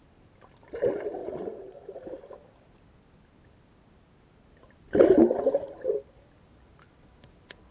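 Water gurgling and sloshing as heard by an underwater camera, in two bursts: one about half a second in, and a shorter, louder one about four and a half seconds in.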